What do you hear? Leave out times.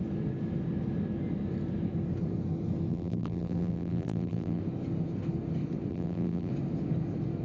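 Steady low rumble of an Airbus A320-214's CFM56-5B jet engines and airframe heard inside the passenger cabin, with a constant droning hum on top.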